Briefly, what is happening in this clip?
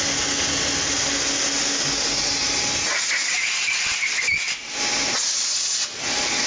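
Mazak CNC lathe running an insert-drill drilling cycle under flood coolant: a steady machine hum.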